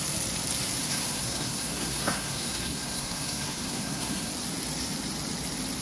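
Diced onions and bell peppers sizzling in oil in a stainless steel pot, a steady frying hiss. A single short knock about one and a half seconds in.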